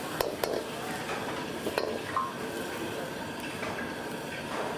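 Steel ladle stirring and scraping in a steel wok while chopped garlic sizzles in hot oil for a garlic tempering (tarka). The ladle knocks sharply against the metal three times in the first two seconds.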